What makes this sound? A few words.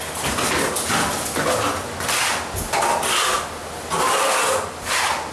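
plaster trowel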